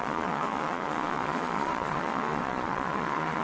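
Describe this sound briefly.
Steady vehicle noise of cars driving on a road, an even rushing sound with no revving or sudden events.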